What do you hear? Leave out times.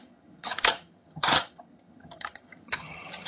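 Kapton tape being pulled off its roll and pressed down onto a battery pack: several short rasps and crackles with quiet gaps between.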